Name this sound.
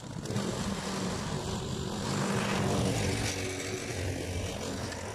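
lawn mower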